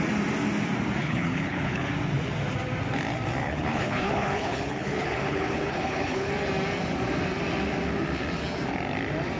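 A pack of motocross dirt bikes racing off the start together, many engines revving at once in a dense, wavering chorus of rising and falling engine notes that fades slightly as the pack moves away up the hill.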